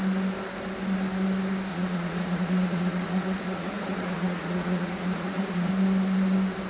Žalgirio Arena, Karaliaus Mindaugo pr., Kaunas, Lithuania - Large air turbine
Stereo recording of a large air turbine / pump humming loudly underneath the venue. Recorded with ZOOM H5.